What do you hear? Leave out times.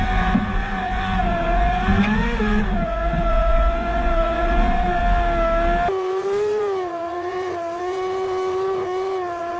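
Formula One car's engine held at steady high revs under load against a rugby scrum machine.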